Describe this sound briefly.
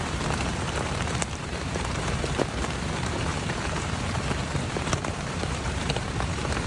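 Rain falling on a tent's fabric, heard from inside the tent.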